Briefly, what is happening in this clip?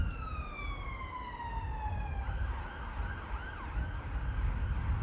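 Emergency vehicle siren on a slow wail.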